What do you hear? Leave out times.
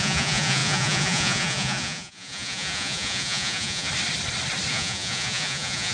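Diamond wire stone saw running steadily through granite: a continuous hiss over a low hum.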